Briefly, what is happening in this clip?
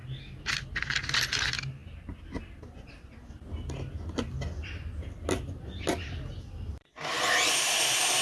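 Wooden dowels clicking and scraping as they are picked out of a plastic box and pressed into holes in a wooden strip: irregular short clicks and rubs of wood on wood over a low outdoor rumble.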